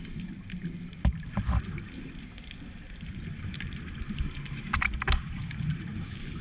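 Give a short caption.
Muffled underwater sound heard through a camera housing: a continuous low rumble of moving water and bubbles that swells and fades irregularly, with scattered sharp clicks and crackles.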